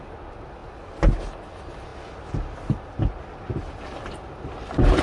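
Boots stepping and scuffing on rock boulders as a person climbs over them, with a few scattered light knocks and one sharp, louder thump about five seconds in.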